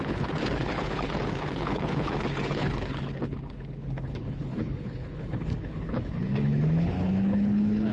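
Rain falling on a Jeep's leaky top, heard from inside the cabin as a dense hiss with many small ticks, over a running engine. From about six seconds in, an engine's pitch rises steadily as a vehicle accelerates.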